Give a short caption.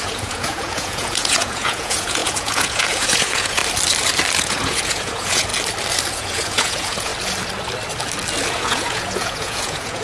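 Aluminium foil crinkling and crackling in irregular bursts as it is unwrapped from potatoes baked in it, over a steady hiss.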